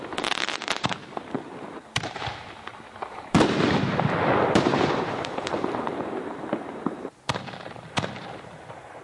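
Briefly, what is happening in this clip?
Illyrian Pyro Double Eagle canister shells, double-break aerial shells, firing from mortar tubes and bursting overhead.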